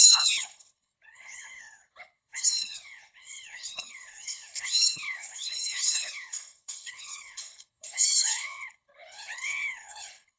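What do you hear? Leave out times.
Newborn tabby kittens crying.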